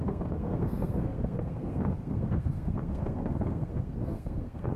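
Wind buffeting the microphone: a loud, uneven rumble with frequent short gusts.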